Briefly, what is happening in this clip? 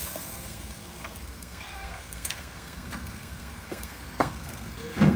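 Steady low background noise with a few scattered knocks.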